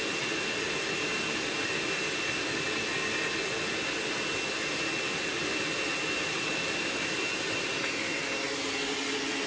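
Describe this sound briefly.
Electric countertop blender switched on, its motor spinning up at once and running steadily with a high whine, blending chopped ginger into a liquid.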